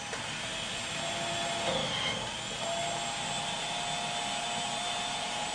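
Electric food processor motor running with its thin slicing blade, cutting apple as it is pushed down the feed tube. A steady whine with a brief dip about one and a half seconds in.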